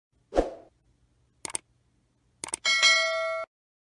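A soft thud, then two sets of short sharp clicks, then a bright ding with several ringing tones that lasts under a second and cuts off abruptly.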